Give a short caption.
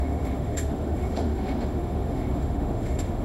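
Metal spoon clinking against a small glass dessert cup while eating.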